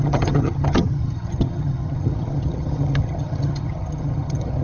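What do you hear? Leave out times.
Wind rumbling steadily on the camera microphone.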